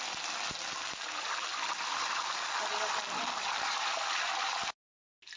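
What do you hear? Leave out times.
Loud, even sizzling of food frying in hot oil.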